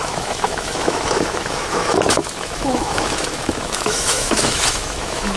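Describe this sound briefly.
Cooking sounds from a black wok of fish stew over a wood fire: liquid bubbling, with a few sharp metal knocks and scrapes from the lid and ladle against the pan.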